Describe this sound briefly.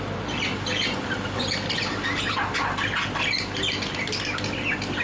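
Budgerigars calling during mating and courtship.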